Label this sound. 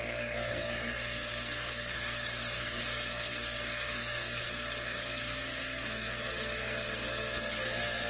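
air compressor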